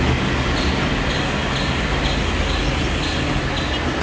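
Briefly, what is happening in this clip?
Steady drone of a distant helicopter's rotors mixed with traffic noise.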